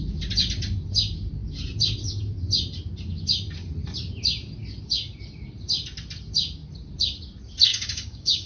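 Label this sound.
sparrow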